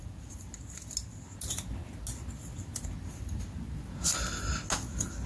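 Small pliers gripping and prying at a padlock's brass cover plate: a few faint, scattered metal clicks, with a short scrape about four seconds in.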